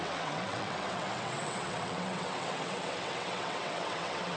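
KiHa 120 diesel railcar's engine running under load as it pulls out and passes close by, with wheel and rail noise and a faint high whine slowly rising in pitch.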